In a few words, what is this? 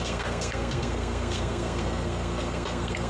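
clothes iron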